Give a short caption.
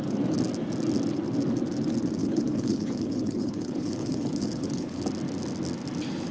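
Bicycle rolling along a paved road: a steady hum of tyres and wind on the microphone.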